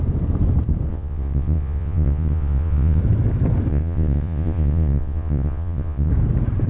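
Wind rushing and buffeting over the microphone of a camera on a moving motorcycle, with the motorcycle's engine running steadily under it.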